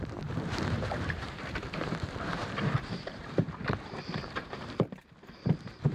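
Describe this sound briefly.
Plastic stretch wrap crackling as it is pulled off the roll and wound around a sea kayak's hull, with irregular clicks and water splashing against the boat.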